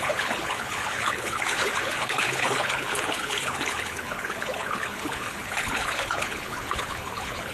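Water lapping and sloshing around a racing canoe, with a few small, sharper splashes now and then.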